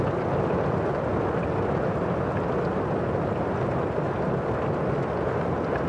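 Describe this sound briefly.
Steady, even city street noise: a continuous din with no distinct events standing out.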